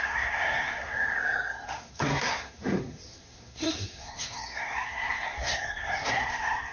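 A rooster crowing twice, each crow long and faint, with a few light knocks in between.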